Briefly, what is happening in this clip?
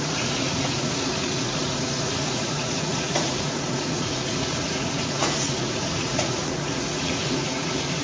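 Hot mustard oil sizzling steadily in a kadai after frying shrimp, with a few light clicks of a metal spatula against the pan and bowl.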